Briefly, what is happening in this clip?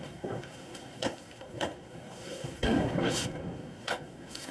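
A large curved knife chopping at dry wooden sticks.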